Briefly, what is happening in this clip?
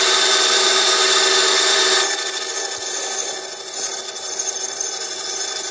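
Metal lathe running while a large drill bit, about 1 inch, bores into a spinning bar of 1144 steel: a steady motor whine, with three long stretches of high-pitched cutting noise and fast chatter while the bit is fed into the steel.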